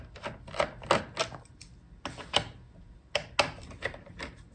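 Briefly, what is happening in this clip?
Precision screwdriver backing out the bottom-cover screws of an MSI GF75 gaming laptop: quick irregular clicks and ticks of the bit turning in the screws against the plastic case, in bursts with short pauses between screws.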